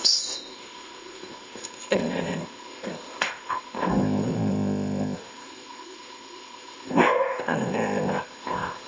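Afghan Hound puppy giving low barks and growls in several bouts, the longest, a low sound held for more than a second, about three and a half seconds in; territorial warning barking. A short sharp sound comes just after the start.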